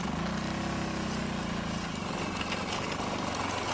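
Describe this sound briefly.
Honda TRX 350 ATV engines running as the quads ride through powder snow.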